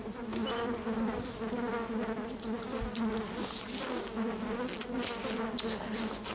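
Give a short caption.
A steady, wavering buzz like a swarm of flies or bees, dense with fast crackling clicks.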